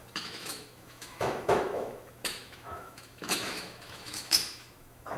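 Poker chips clicking and clacking as players handle them at the table: a run of irregular sharp clacks, a few of them louder.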